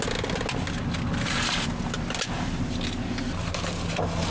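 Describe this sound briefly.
Papers and a card folder being handled inside a Chevrolet pickup's cab.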